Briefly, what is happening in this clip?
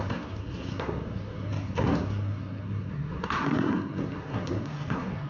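Handling noises from unboxing Nerf toy parts and packaging: scattered rustles, scrapes and light knocks.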